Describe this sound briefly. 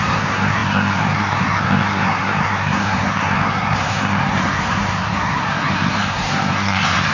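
Fendt 415 Vario TMS tractor's four-cylinder diesel engine running steadily under load while pulling a reversible plough.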